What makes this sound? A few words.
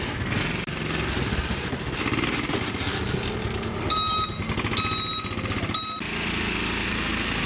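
motor tricycle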